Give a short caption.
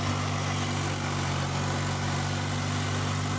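Farm tractor engine running steadily, heard from the driver's seat, as it pulls a tillage implement through loose soil to form raised beds.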